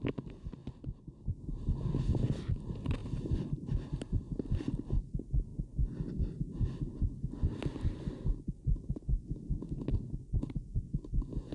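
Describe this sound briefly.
A woman's fast heartbeat heard through a Littmann acoustic stethoscope pressed to her chest: a quick, even run of low thumps.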